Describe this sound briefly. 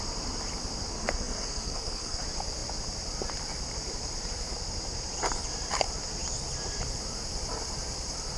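Steady, high-pitched chorus of insects in the hillside vegetation.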